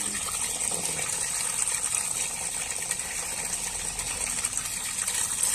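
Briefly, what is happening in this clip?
Homemade submersible water pump, a 555 DC motor in a PVC end cap, running under water and sending out a steady gush that splashes down. A steady high whine runs underneath throughout.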